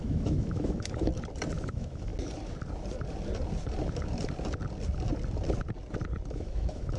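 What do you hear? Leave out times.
Wind buffeting the microphone of a camera on a moving mountain bike, a steady low rumble with many small rattles and knocks from the bike over rough ground.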